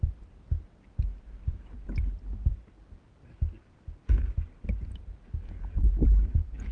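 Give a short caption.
Water sloshing and gurgling as heard by a camera submerged in a water-filled bowl while a dog pushes its snout into the water.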